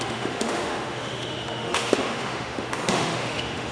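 Badminton rally: a few sharp cracks of rackets striking the shuttlecock, in pairs about a second apart past the middle, with short squeaks of shoes on the court floor.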